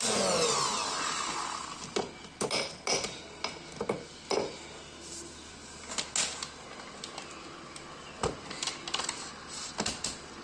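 Zelmer turbo stick blender running in a glass of milk, then switched off: its motor winds down with a falling whine over about a second and a half. Scattered sharp clicks and knocks follow as the blender is lifted out and handled.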